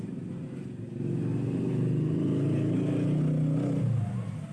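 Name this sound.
motor vehicle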